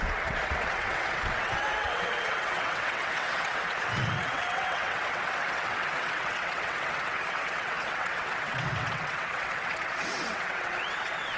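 Large audience applauding steadily, with a few faint calls over the clapping, tapering off at the end.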